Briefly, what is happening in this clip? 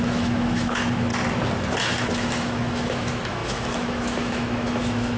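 Soft rustles and light ticks of thread being handled and wrapped by hand onto a fishing rod blank, over a steady low hum.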